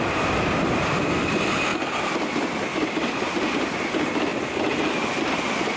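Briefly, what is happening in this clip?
Meitetsu rapid limited express electric train passing through at speed: a steady rush of wheels on rail and cars going by, with a faint high whine throughout.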